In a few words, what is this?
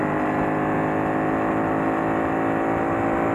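motorcycle engine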